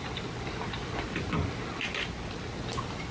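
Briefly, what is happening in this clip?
Metal fork clicking and scraping on a plate as french fries are speared, with close-up chewing and mouth sounds of eating. The clicks come at irregular moments.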